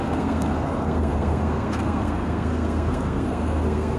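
Steady low rumble and hiss of background noise picked up through the lecturer's microphone, with a few faint clicks.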